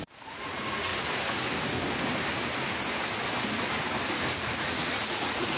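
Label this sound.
rain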